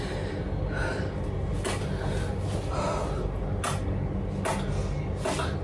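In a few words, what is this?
clicks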